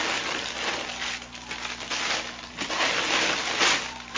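Thin plastic packaging bags crinkling and rustling in irregular crackles as hands rummage through plastic-wrapped solar garden stake lights.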